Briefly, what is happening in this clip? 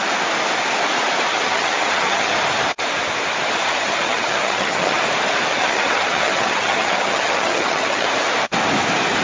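Heavy rain pouring down on trees, a loud, steady hiss broken by brief dropouts where the clips are joined.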